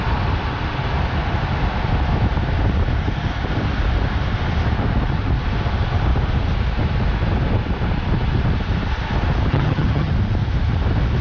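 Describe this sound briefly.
Steady rush of wind across the microphone mixed with the roar of longboard wheels rolling on asphalt, at downhill speeds of roughly 55 to 80 km/h.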